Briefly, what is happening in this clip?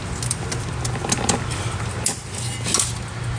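Light plastic clicks and rattles of an oxygen-sensor wiring plug and its retaining clip being handled and pushed onto a bracket.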